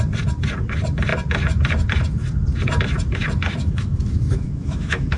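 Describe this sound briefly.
A nut being spun by hand onto the threaded fitting of a through-transom live well pump.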